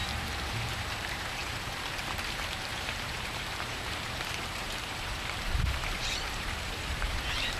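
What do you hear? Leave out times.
Steady rain falling.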